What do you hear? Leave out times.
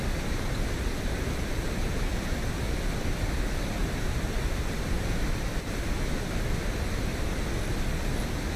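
Steady low rumbling noise, like wind or handling noise on the microphone.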